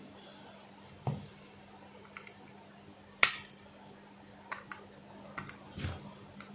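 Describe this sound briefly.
A few scattered clicks and taps from handling a small switch-mode power-supply circuit board and metal tweezers on a workbench.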